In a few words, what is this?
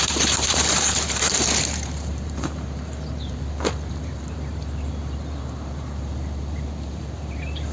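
palm fronds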